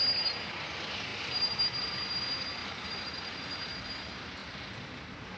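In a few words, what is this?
street traffic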